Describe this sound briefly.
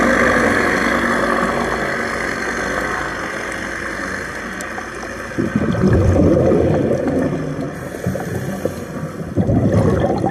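A scuba diver's breathing heard underwater.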